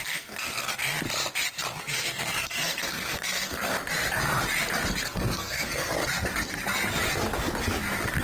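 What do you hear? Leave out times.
A pug panting and growling during rough play.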